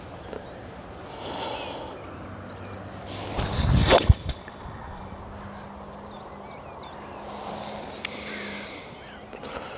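A 7-iron swung at a golf ball on the tee: a short rising swish of the club about three and a half seconds in, ending in one sharp, crisp click as it strikes the ball.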